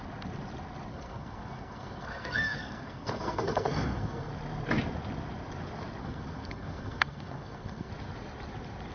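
Steady wind and water noise from a small boat drifting on a river. A short whistle rises and then holds a little over two seconds in, and a single sharp click comes about seven seconds in.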